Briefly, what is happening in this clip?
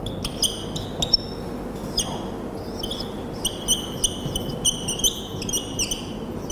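Dry-erase marker squeaking on a whiteboard in many short, high-pitched strokes as words are written, over a steady low room hum.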